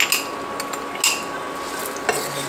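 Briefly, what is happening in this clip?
Metal spoon stirring chopped amla pieces in a stainless steel pan, with irregular sharp clinks and scrapes of metal on metal over a low sizzle of frying in mustard oil.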